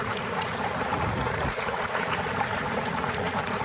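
Dry ice pellets sublimating in hot water in a stainless steel pot: a steady bubbling and fizzing as the CO2 gas escapes.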